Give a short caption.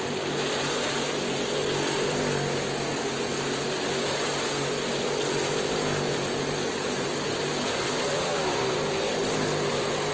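Engines of motorcycles and a car running hard as they circle the vertical plank wall of a Well of Death drum, a loud, steady drone throughout.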